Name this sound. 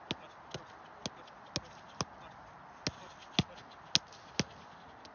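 football kick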